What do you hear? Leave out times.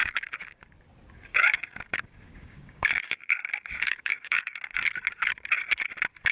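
Underwater noise picked up by a GoPro in its waterproof housing.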